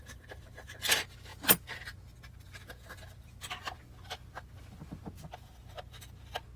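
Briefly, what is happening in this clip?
A screwdriver working inside a hollow plastic droid head.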